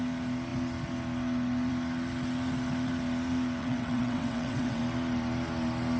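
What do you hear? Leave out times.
Pulling-tractor engines at full throttle dragging a weight-transfer sled.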